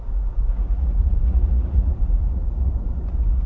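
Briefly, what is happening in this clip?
Steady low rumble of a car driving along a paved road, tyre and engine noise heard from inside the cabin.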